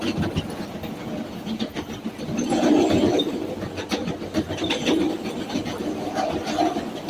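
A CTA Red Line rapid-transit train running along the track, heard from inside the car: a steady rumble with its wheels clicking over the rail joints, swelling briefly about two and a half seconds in.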